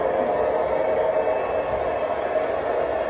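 A steady mechanical hum with a held mid-pitched tone, even throughout.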